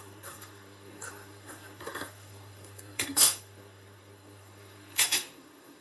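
Small hard objects being handled and set down on a tailoring table beside an industrial sewing machine: a series of light clicks and taps, with the loudest clatter about halfway through and a double knock near the end, over a low steady hum that stops near the end.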